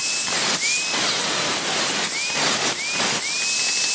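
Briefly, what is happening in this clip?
Handheld electric grinder working a rusty steel floor pan, switched on in many short bursts; each burst rises quickly to a steady high whine, over a hiss of grinding.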